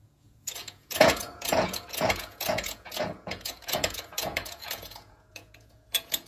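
Shop press being worked to push a bearing out of an ATV differential case: a steady run of mechanical strokes, about two a second, then a few sharp clicks near the end.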